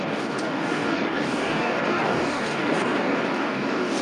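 Steady mechanical drone of film-soundtrack factory machinery ambience, even and unbroken, with a faint thin tone held over it.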